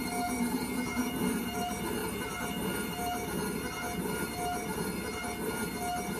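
Cerec MC X dental milling unit milling a tooth crown under a coolant water spray: a steady mechanical whine and hiss. A short tone pulses about every second and a half.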